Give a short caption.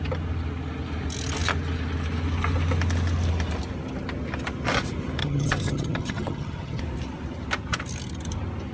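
Hand tools clicking and clinking on metal parts in a car's engine bay.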